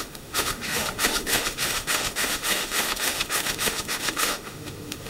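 Knife spine scraping down a ferro rod (fire steel) in a quick run of short strokes, throwing sparks onto wood shavings to light tinder; the strokes stop about four seconds in.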